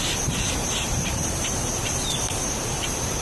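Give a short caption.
Insects trilling in a steady high-pitched drone.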